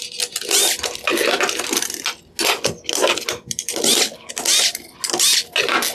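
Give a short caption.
Rapid, irregular clicking and clattering of small hard plastic headlight parts and Torx screws being handled, pulled apart and set down on a wooden workbench as the driving-light assembly is taken apart.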